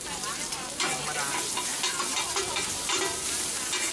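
Pad thai frying on a large flat iron pan: egg, tofu and dried shrimp sizzle while two metal spatulas scrape and clatter against the pan. The strokes come at irregular spacing from about a second in.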